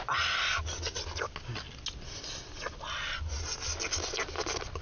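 Rustling and scraping as grilled octopus is handled over crisp romaine lettuce leaves, in two noisy bursts with scattered small clicks between.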